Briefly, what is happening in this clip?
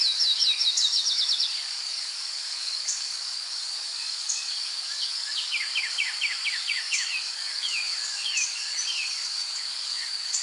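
Birds singing, faintly: repeated trills of quick falling notes, in bouts that come and go, over a steady high drone.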